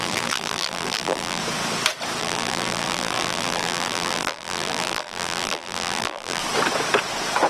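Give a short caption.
Hollow bamboo poles knocking and clattering against each other as they are handled and stacked, many sharp knocks over the steady rush of a stream and small waterfall.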